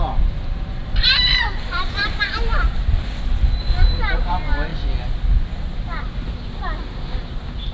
介壽澳口公園, Nangan Township - Children's play area
in the Park, Children's play area, Birds singing